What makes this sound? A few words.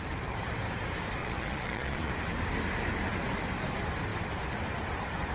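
road traffic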